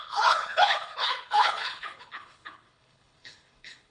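A woman laughing in a run of short, high-pitched bursts that fade out about three seconds in.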